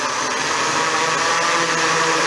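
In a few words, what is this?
drone motors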